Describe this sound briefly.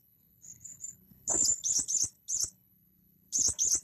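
Male blue-crowned hanging parrot (serindit) calling.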